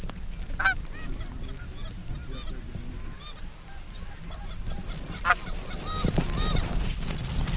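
Canada geese honking as they fly in and land over the decoys: scattered single honks, with several in quick succession about five and a half seconds in, over a low rumble.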